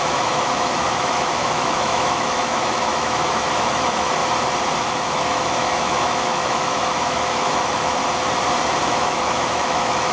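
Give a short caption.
Shopsmith combination machine running as a lathe: a steady motor whine with several fixed tones over a broad hum, as a graphite rod is turned in its chuck and shaped with a hand-held tool.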